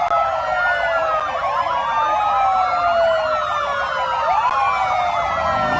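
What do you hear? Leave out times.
Several police sirens wailing at once, out of step, so their rising and falling wails overlap in a continuous tangle.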